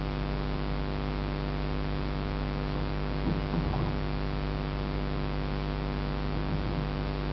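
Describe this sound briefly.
Steady, faint electrical hum with hiss, the recording's own noise.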